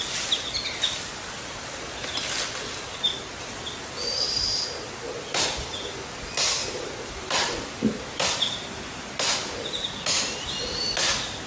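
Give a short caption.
Machete chopping a green sapling and trimming branches off the pole.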